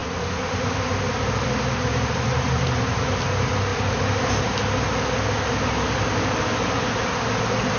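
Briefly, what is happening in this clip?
A swarm of honey bees in flight, a steady buzzing hum of many wings, the swarm airborne and circling while it looks for where to settle.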